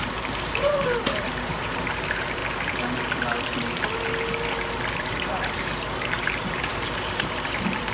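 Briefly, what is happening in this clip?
Round scad frying in hot oil in a skillet: steady sizzling with scattered crackling pops.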